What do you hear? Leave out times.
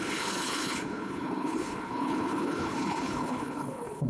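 Neureiter Twister XL wood lathe running with a steady hum while a refiner tool scrapes across the outside of the spinning wooden bowl.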